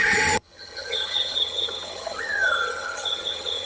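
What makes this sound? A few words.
parrot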